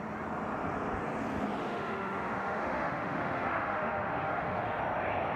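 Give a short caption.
Boeing 737-700 jet on final approach passing close overhead.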